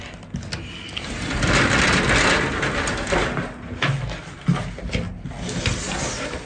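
Wooden-framed glass sliding door rumbling along its track as it is slid open, then a few light knocks.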